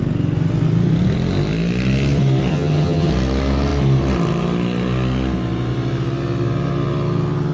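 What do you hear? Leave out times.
Small dirt bike engine running and revving, its pitch climbing and dropping over and over as it accelerates and shifts.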